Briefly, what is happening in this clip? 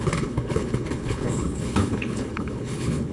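Metal loaf pan of a Cuisinart bread machine being handled with an oven mitt and turned over to knock the baked loaf out onto a wire cooling rack: a few light knocks and clicks of the pan and its wire handle.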